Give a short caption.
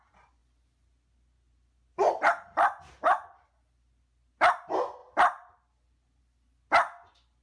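Short, sharp barks in bursts.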